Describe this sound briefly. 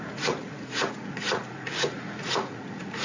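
Kitchen knife chopping a red onion on a wooden cutting board.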